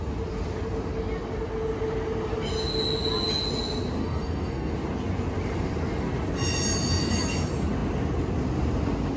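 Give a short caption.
A diesel-hauled double-stack intermodal freight train passing.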